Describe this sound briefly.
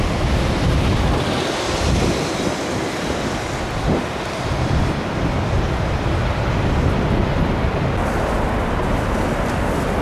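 Wind buffeting the microphone in irregular gusts, over a steady outdoor rumble of distant traffic.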